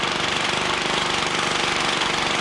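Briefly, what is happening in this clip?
Small petrol engine of a walk-behind tiller (motor hoe) running steadily with a dense rattling clatter as its tines work the soil.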